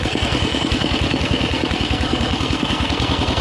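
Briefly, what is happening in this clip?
Yanmar two-wheel hand tractor's single-cylinder diesel engine running steadily while pulling a harrow through flooded paddy mud. It grows slowly fainter as the tractor moves away.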